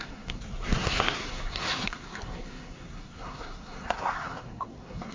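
Small waves lapping and splashing at a lakeshore, strongest in the first two seconds, then a softer wash.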